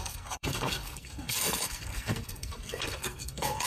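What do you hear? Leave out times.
Dishes being washed by hand in basins: plates, bowls and metal pots clinking and clattering against each other in irregular bursts, with hands working in soapy water.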